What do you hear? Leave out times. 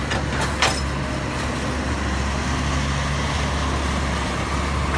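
Caterpillar E110B hydraulic excavator's diesel engine running steadily under digging load, its note rising and easing as the hydraulics work, with a few sharp knocks of the bucket and machinery.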